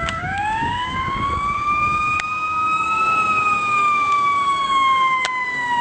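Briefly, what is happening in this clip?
Fire engine siren sounding a slow wail.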